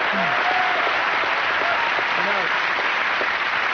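Studio audience applauding steadily, with a few faint voices over the clapping.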